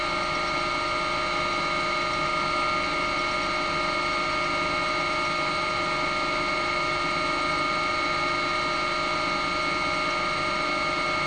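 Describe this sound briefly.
Steady drone of a helicopter's turbine and gearbox, several constant whining tones over an even rumble.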